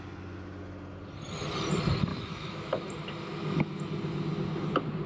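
A low steady hum, then about a second and a half in a crane's engine comes in running steadily, with a few sharp knocks about a second apart.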